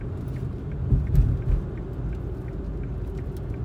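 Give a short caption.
Steady low rumble inside a moving car's cabin as it drives through a dust storm, with about four brief, louder low thumps.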